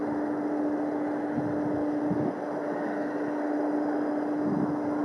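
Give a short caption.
Distant Cessna 172M Skyhawk's four-cylinder Lycoming engine and propeller at take-off power, a steady drone as the plane rolls down the runway and lifts off on a touch-and-go, with wind noise on the microphone.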